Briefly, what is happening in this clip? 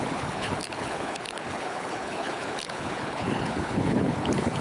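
Wind buffeting the microphone over shallow river water running among rocks.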